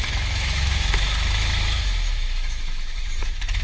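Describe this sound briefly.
Go-kart running with a heavy low rumble, heard from the driver's seat, as it pulls away and picks up speed.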